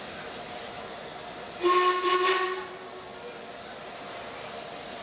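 Steam whistle of LMS Fairburn 2-6-4T tank locomotive 42073, one short blast of about a second starting about two seconds in, over the steady hiss of steam escaping from the standing engine.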